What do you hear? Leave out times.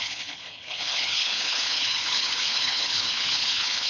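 Handheld electric drill running at full speed with its bit boring into a plastic car side skirt: a short burst.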